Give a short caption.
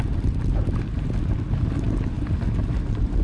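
Wind rushing over the microphone while riding a mountain bike: a steady, loud low rush with no let-up.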